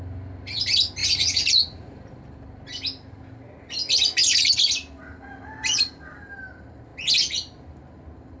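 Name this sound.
lovebird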